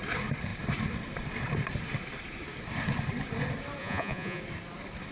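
Kayak paddling in still water: low splashing and water movement, with a few short sharp knocks about a second and a bit apart.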